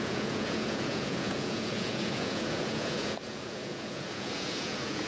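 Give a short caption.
Steady low drone of a passing Great Lakes freighter's engines, heard over a constant wash of river water and wind noise.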